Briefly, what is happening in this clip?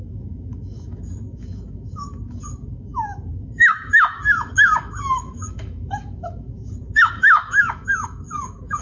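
Young puppy whimpering and crying in quick runs of short, high cries that each slide down in pitch, three bouts of them, the last ending in one longer falling whine.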